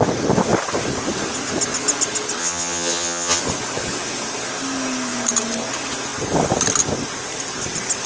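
Rustling and handling noises as a rope is uncoiled on grass, with a few sharp clicks, the loudest just past halfway. Twice, an insect chirps in a short trill of fast, high ticks.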